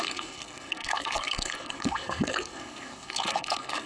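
A hand sloshing and rummaging through shallow creek water over the bed. A splash at the start is followed by short bursts of splashing and gurgling about one, two and a half, and three and a half seconds in.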